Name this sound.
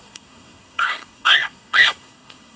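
puppy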